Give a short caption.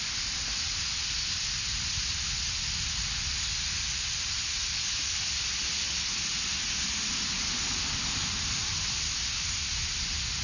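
A steady, even hiss, strongest high up, with a faint low rumble beneath it. It does not change throughout.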